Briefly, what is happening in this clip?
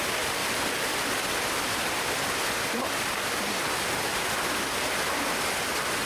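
Steady rushing noise of running water, like a waterfall or stream.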